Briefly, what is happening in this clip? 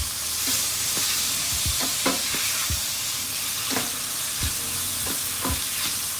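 Lamb pieces and sliced onions sizzling in butter and olive oil in a stainless steel frying pan.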